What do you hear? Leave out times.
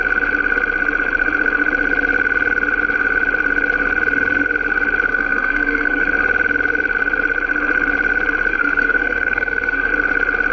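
Off-road vehicle engine running at a steady, unchanging speed while the vehicle rides along a dirt trail.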